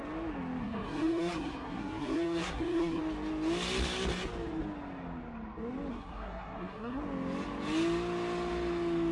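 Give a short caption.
Turbocharged 1JZ-GTE engine in a BMW E36 drift car, revving up and down over and over as the car is flicked through a drift.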